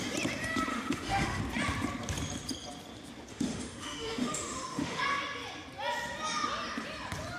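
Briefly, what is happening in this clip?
Indoor soccer in a gymnasium.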